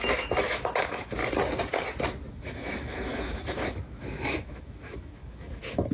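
Cat foraging in a food puzzle made of cardboard toilet-paper tubes: faint, scattered rustling and light clicks of cardboard as it noses into the tubes after food.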